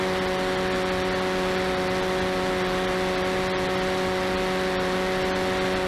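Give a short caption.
RCTimer 5010 630KV brushless outrunner motor and propeller of an FPV delta wing running at steady throttle: a steady whine over wind rush on the onboard camera's microphone.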